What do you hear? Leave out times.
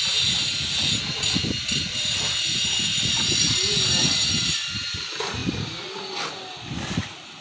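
People's voices talking, over a steady high hiss.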